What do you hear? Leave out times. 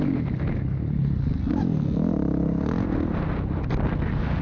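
Motocross bike engine revving hard, its pitch climbing again and again as the rider opens the throttle and shifts through the gears, heard close up from the rider's helmet.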